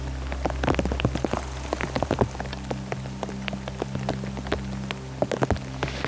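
Rain falling, heard as a steady wash with many irregular, sharp ticks of single drops striking close by.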